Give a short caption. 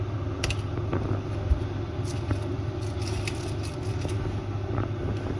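A metal ring cutter pressed through mashed potato on a plastic sheet, with a few faint clicks and rustles as the cutlets are cut and lifted, over a steady low hum.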